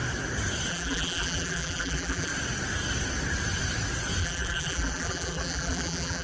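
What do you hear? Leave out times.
N700-family Tokaido Shinkansen train passing at about 150 km/h.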